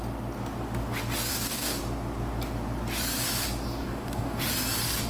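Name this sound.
impact gun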